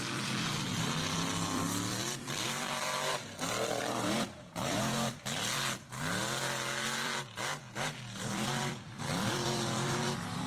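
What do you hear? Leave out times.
Mega truck's engine revving hard again and again, its pitch climbing and dropping as the truck churns through the mud pit.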